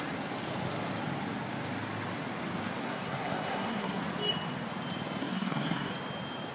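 Steady road traffic noise, with a motor vehicle's engine running a little louder about four and a half to five and a half seconds in and a few faint high chirps near the end.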